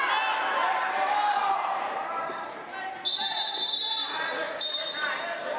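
Referee's whistle: one long shrill blast of about a second, then a short second blast, stopping the action, over the shouting of a gym crowd.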